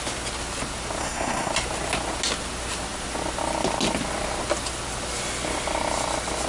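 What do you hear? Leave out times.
Hands handling and pressing the panels of a cardstock box, with a few sharp clicks and taps of paper and board.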